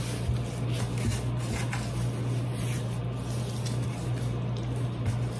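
Hands handling a raw, seasoned turkey in a roasting pan: faint, soft squishing of wet skin and a few light knocks, the loudest about a second in, over a steady low hum.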